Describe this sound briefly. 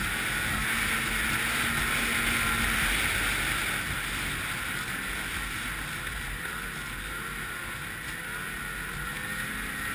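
Ski-Doo MXZ 800 snowmobile's two-stroke twin engine running steadily at trail-cruising speed, its note rising and falling a little with the throttle, with wind rushing over the microphone.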